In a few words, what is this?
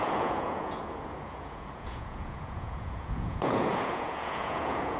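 gunshot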